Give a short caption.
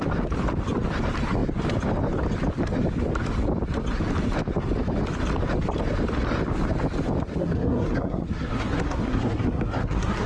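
Wind buffeting the microphone over the rumble of a Santa Cruz Nomad mountain bike's knobbly tyres on a dirt trail, with frequent knocks and rattles as the bike runs over roots and stones.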